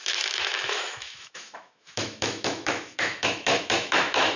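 A hammer tapping a small nail into a chipboard panel: about a dozen quick, even taps, roughly five a second, starting about one and a half seconds in. A brief noise comes before them.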